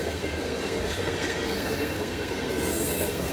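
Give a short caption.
Freight train of covered hopper cars rolling past, steel wheels clacking over the rail joints in a steady rumble, with a few louder surges as cars go by.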